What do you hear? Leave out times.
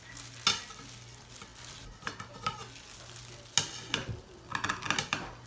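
Kitchen scissors cutting through a crisp egg-fried instant-noodle cake on a ceramic plate: crunchy crackling as the fried noodles give.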